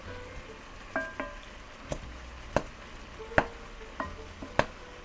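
Wooden spoon stirring and mashing soft cooked cauliflower florets in a metal pot, breaking them into rice. It knocks against the pot at irregular intervals, about once a second, and several knocks leave a short ring from the pot.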